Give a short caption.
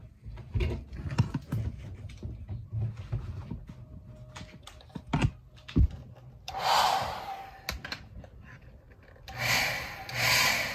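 Scattered knocks and clicks of objects being handled and set down.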